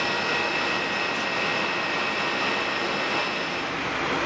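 Boeing 747-400's four turbofan engines running at taxi power: a steady high whine over a broad rush, its highest tone fading about three and a half seconds in.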